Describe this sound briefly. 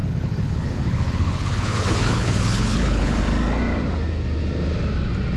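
Motorcycle engine running at steady low revs while riding.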